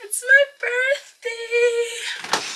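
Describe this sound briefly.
A woman's high-pitched excited voice, squealing and laughing.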